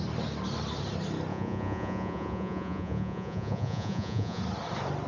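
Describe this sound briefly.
Go-kart engine running and being driven, its pitch rising and falling with the throttle.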